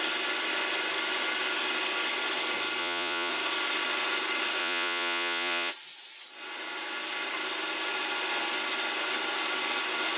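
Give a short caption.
Milling machine running steadily, its cutter machining a small mixture screw held in a six-jaw chuck.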